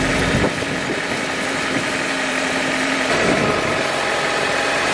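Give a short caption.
Case IH Farmall 35B compact tractor's engine running steadily while the front-end loader works. The engine note shifts several times as the loader's hydraulics are used to nudge and clamp a wooden railway sleeper.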